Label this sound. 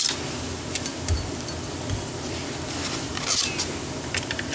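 gelatine sheets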